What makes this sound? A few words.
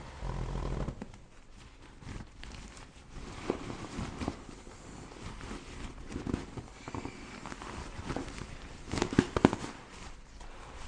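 pump sack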